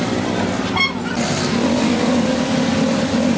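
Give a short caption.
A motor vehicle's engine running steadily, with indistinct voices.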